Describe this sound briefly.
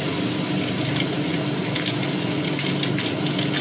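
Ground meat sizzling steadily in a frying pan over a steady low hum, with a few faint crinkles as a plastic sauce sachet is squeezed out over the pan.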